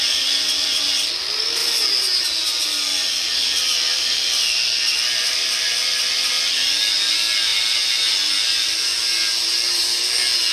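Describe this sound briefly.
Electric angle grinder grinding welds flush on a steel truck frame: a continuous harsh grinding with the motor's whine wavering up and down in pitch as the disc is worked over the metal.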